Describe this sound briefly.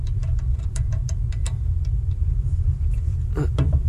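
A steady low rumble, with faint scattered metal clicks and clinks as the driveshaft's U-joint flange is worked by hand against the axle's pinion flange to line up the bolt holes.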